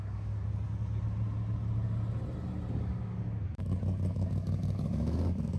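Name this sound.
car exhaust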